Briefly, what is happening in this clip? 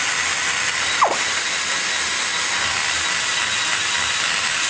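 Die grinder with a flame-shaped carbide burr running at high speed and cutting into the cast-iron exhaust bowl of a small-block Chevy cylinder head, blending the bowl below the valve seat.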